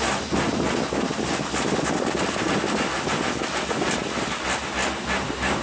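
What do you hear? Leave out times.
Gondola cabin on the Genting Highlands cable car passing a support tower.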